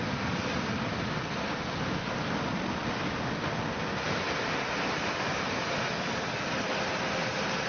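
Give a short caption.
Tractor pulling a steel trail groomer over packed snow: the engine runs under a steady clatter and scrape from its tyre chains and the dragging groomer.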